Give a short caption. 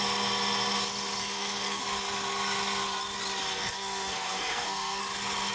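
Large bandsaw running with no load, a steady quiet hum, while the wood is lined up for a cut.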